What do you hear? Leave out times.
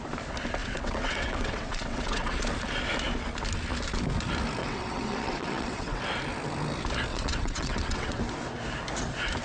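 Polygon mountain bike ridden over rough singletrack: tyres running on dirt under a steady rush of noise, with irregular sharp knocks and rattles as the bike hits roots and rocks.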